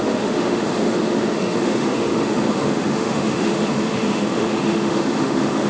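Steady drone of a construction machine's engine running at a constant pitch and level, with no blows or knocks.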